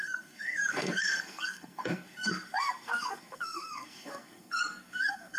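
Two-week-old puppies whimpering and squealing: many short high cries in quick succession, rising and falling in pitch. Two sharp knocks sound about one and two seconds in.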